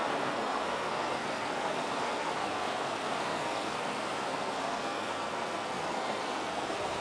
Wind blowing through cottonwood trees on a hot June day in a canyon in Grand Staircase/Escalante National Monument, Utah. This recording is a combination of three recordings I made with a Tascam DR-40. I cut out any mic noise and removed some of the lower frequencies to reduce mic noise. You can hear the leaves clattering together pretty well, and no cars or airplane noise.